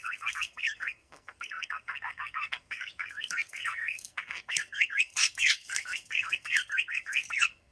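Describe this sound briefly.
Male budgerigar chattering and warbling in fast runs of short, scratchy chirps, with brief pauses between the runs and a few sharp clicks mixed in.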